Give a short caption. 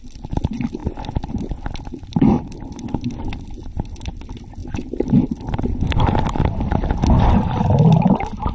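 Muffled underwater sound heard through a camera's waterproof housing: a low rumble of moving water with irregular dull knocks and bumps.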